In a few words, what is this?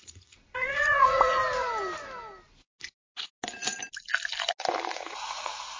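cat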